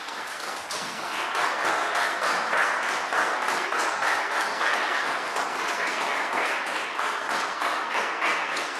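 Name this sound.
applause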